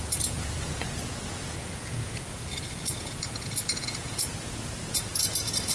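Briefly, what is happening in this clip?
Mexican jumping beans faintly ticking and clicking against a ceramic plate as the moth caterpillars inside them jerk the seeds about: scattered tiny clicks coming in irregular clusters.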